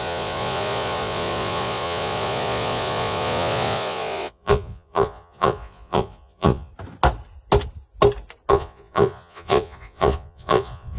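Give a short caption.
Stihl chainsaw revving up and falling back in about six passes as its bar shaves the blackened, charred layer off a log-slab tabletop.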